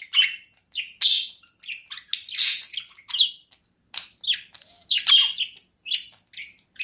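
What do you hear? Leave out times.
Budgerigar warbling: a near-continuous chatter of short chirps, clicks and squeaks.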